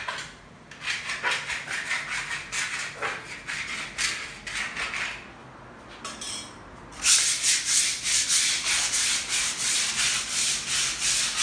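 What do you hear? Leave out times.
Sandpaper scrubbed by hand against a painted wall in quick back-and-forth strokes, scraping off loose, peeling paint to prepare the wall for priming. The scrubbing comes in several spells, with short pauses between them.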